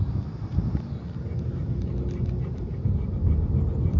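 Car driving slowly along a road: a steady low rumble of tyres and engine.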